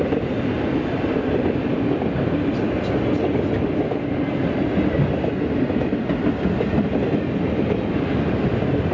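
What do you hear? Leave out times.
A train's wheels rolling along the rails as its cars pass close by, a steady noise with no let-up.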